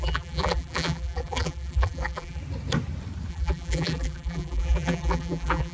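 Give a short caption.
Scattered clicks, knocks and rattles of a car door latch and lock actuator assembly's plastic housing, cable ends and rods being handled, over a steady low hum.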